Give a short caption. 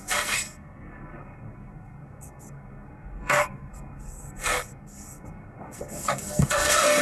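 Scattered short knocks and clicks at irregular times over a low steady hum.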